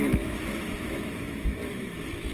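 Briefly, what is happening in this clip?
Dirt bike engine revving hard and easing off again and again as the rider works the throttle around a motocross track.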